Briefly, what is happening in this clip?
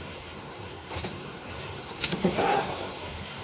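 Puri deep-frying in hot oil: a steady sizzling hiss, with a few sharp clicks.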